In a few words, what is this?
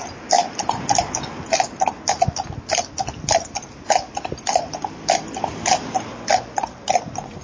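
horse hooves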